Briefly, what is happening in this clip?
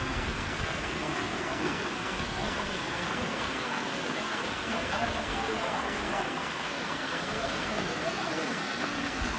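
Steady rushing of water among rocks on a seashore, with people's voices talking indistinctly now and then.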